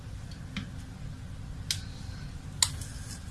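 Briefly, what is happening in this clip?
Low steady hum with about six small, sharp clicks or taps spaced irregularly.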